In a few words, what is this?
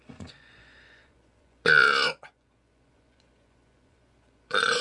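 burp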